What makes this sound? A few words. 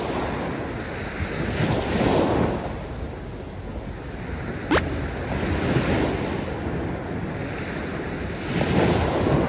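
ocean waves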